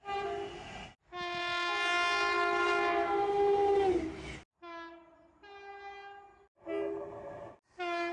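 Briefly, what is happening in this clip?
British train horns sounding in quick-cut clips, one after another, from diesel freight locomotives and electric multiple units. Many are two-tone horns stepping from a high note to a low one.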